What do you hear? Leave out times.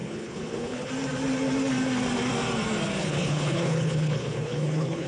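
Electric motor of a quad ATV converted to electric drive, whining as it is ridden, its pitch rising and falling with speed.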